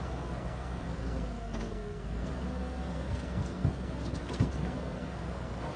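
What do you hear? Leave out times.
CAT tracked hydraulic excavator's diesel engine running steadily under load, its note dipping and rising as the hydraulics swing the boom and bucket. A few sharp knocks come from the working bucket.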